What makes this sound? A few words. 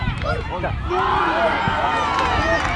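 voices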